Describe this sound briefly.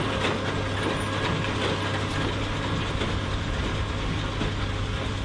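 Ford TW-30 tractor's diesel engine running steadily under load while pulling a New Holland 4860S large square baler, with the baler working.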